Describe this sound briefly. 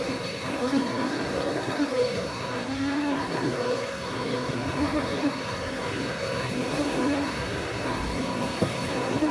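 Dirt Devil Express upright vacuum cleaner running steadily on carpet, with a constant motor whine.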